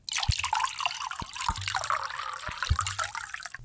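Wine poured into a glass: a trickling, splashing pour that lasts about three and a half seconds, with a few light knocks.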